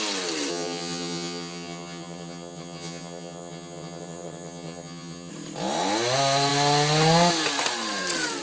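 Two-stroke chainsaw falling from a rev to a steady idle, then revved up again about five and a half seconds in, held for nearly two seconds, and let back down to idle.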